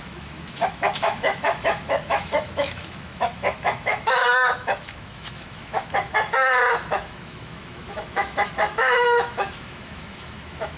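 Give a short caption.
A bird cackling over and over.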